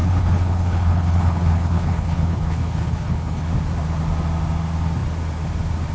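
2016 Honda CBR650F's inline-four engine running steadily as the motorcycle cruises, with an even hiss of wind and road noise over the low hum.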